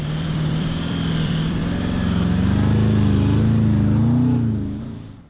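A four-wheel drive's engine running and revving, its pitch rising and falling. It fades in at the start and fades out near the end.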